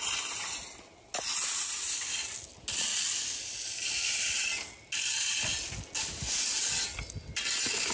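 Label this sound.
rake on gravel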